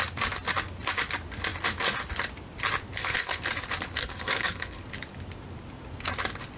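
Plastic layers of a GANS 356 X speed cube being turned fast by hand: quick runs of clicking and clacking, broken by a pause of about a second a little past the middle.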